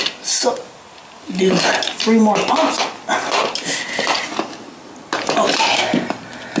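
Irregular metal clinks and knocks as a grease gun and its adapter fitting are handled against a steel front wheel hub bearing unit during greasing.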